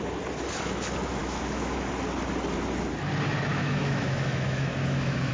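Wind noise on the microphone over a low engine hum. About three seconds in, the sound changes to a steadier, closer engine note from a snow vehicle (snowcat or snowmobile) running.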